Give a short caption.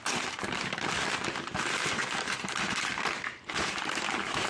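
Kitchen tap running into a plastic bowl of crab legs in a stainless steel sink while hands rinse them.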